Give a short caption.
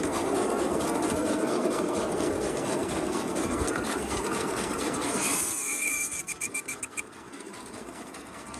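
5-inch gauge live-steam GWR 94xx pannier tank locomotive running along the track, with rapid exhaust chuffs and wheels rattling over the rails.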